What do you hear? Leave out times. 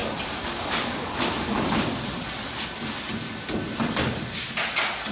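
Bakery work noise: knocks and clatter of metal baking trays and bread rings being laid down, over a steady rushing hiss.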